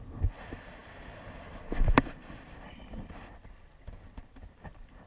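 Wind on the microphone and water against the shore rocks, with a sharp knock about two seconds in and light clicks later, from handling the spinning rod and reel.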